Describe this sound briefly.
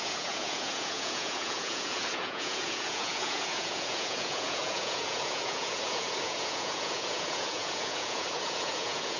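Waterfall: water pouring over rocks and splashing into a pool, a steady loud rushing noise.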